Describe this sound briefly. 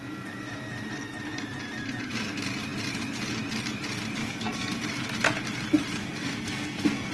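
A 3D printer running: a steady low hum with a thin whine from its stepper motors that slowly glides in pitch.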